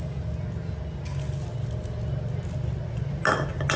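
A steady low hum, then near the end three sharp knocks as a plastic bowl clatters on a concrete floor.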